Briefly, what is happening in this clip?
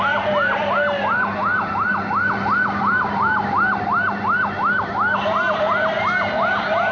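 Emergency vehicle sirens sounding together.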